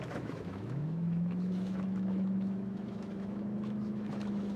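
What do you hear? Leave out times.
Q Boat stunt speedboat's engine running hard.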